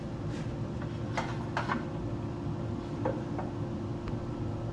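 Several light knocks and scrapes as a wooden log and fence are handled on a bandsaw's table, over a steady background hum.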